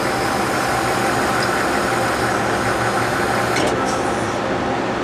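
Okuma LB25 CNC lathe's 12-position tool turret indexing over the machine's steady running hum, with one sharp clunk about three and a half seconds in.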